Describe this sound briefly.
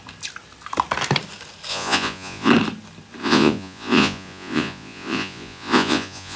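Crushed ice being bitten and chewed in a person's mouth, close to the microphone.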